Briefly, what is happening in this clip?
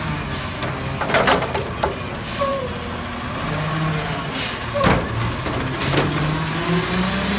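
McNeilus front-loader garbage truck at work: the diesel engine revs and falls as it drives the hydraulic arms, with metal bangs and hisses from dumpsters and air brakes.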